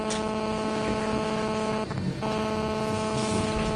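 A steady electrical buzz: one pitched hum with many overtones that starts suddenly, cuts out briefly about halfway through, then resumes.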